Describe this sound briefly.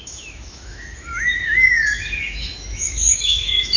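Several birds calling at once.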